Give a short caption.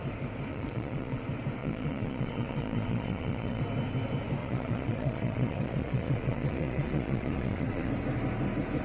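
Diesel engine of a ZDM3 narrow-gauge locomotive running at idle, a steady low throb that grows gradually louder.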